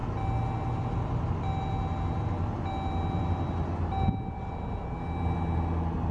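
The 2011 Jeep Grand Cherokee's 5.7-litre V8 idles steadily just after start-up. A dashboard warning chime repeats about every 1.2 seconds for the first few seconds, and there is a single click about four seconds in.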